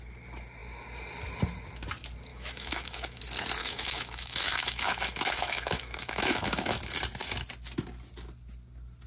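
A foil Topps baseball card pack wrapper being torn open and crinkled by hand. The crackling is loudest from about two and a half seconds in until about eight seconds in.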